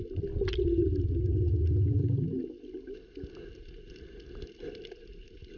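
Muffled underwater sound picked up by a camera in shallow water: a low rumble of moving water that drops to a quieter wash about two and a half seconds in, with faint scattered clicks and ticks.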